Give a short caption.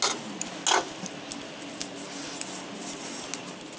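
Small metal parts being handled on a steel workbench: a motorcycle brake light switch.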